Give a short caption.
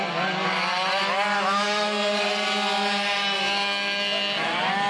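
Engines of several racing scooters revving as the pack laps the circuit. Their pitches rise and fall over and over and overlap one another, the whine climbing as each rider accelerates.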